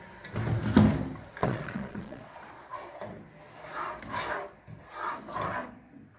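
Spatula stirring and scraping coconut-milk curry in a non-stick pot, with liquid sloshing. There is a knock against the pot about a second in and softer irregular scrapes after it.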